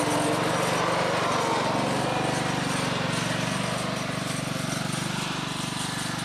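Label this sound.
lawn mower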